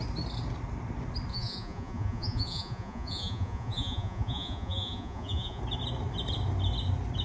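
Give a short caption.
A small bird chirping.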